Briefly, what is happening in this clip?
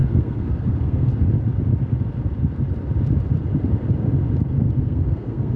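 Motorcycle on the move: wind buffeting the microphone as a loud, steady low rumble, with the bike's engine running underneath.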